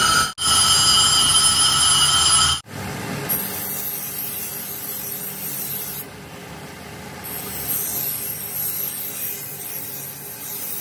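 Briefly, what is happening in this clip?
Metalworking tool sounds in several cut-together segments. First comes a steady machine whine with several fixed pitches.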